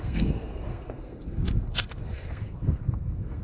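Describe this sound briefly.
Wind buffeting the microphone as a steady low rumble.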